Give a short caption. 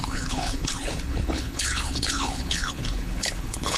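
Frost-coated chunks of refrozen ice being bitten and chewed: many sharp crunches in quick succession, close to the microphone.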